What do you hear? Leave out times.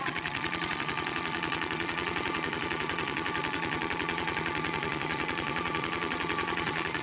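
Kubota RT-series two-wheel walking tractor's single-cylinder diesel engine running steadily while pulling its cart, with a rapid, even exhaust chug.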